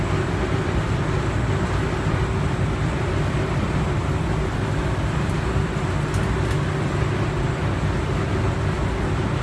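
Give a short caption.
Steady machinery running noise from a commercial refrigerator's condensing unit, compressor and condenser fan, with a low rumble and a faint steady hum. It is running while refrigerant is charged into it through a gauge manifold.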